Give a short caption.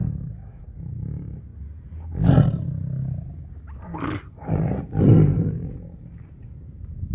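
Tiger growling and snarling over a piece of raw chicken it is eating: a series of low rumbling growls.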